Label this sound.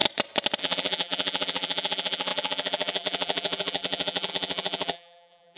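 paintball marker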